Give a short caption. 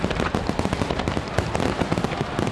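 Continuous starmine fireworks barrage: many shells launching and bursting in rapid succession, a dense unbroken run of bangs and crackle, loud throughout.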